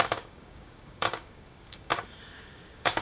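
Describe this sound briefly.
Small metal clips snapping open one at a time as they are taken off a mesh stencil clamped around a crankbait.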